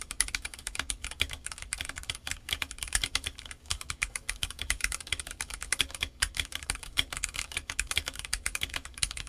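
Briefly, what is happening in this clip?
Steady fast typing on a stock Redragon K641 Pro Shaco, an aluminium-cased 65% mechanical keyboard with Redragon Red linear switches and double-shot PBT keycaps: a dense, unbroken stream of keystroke clacks.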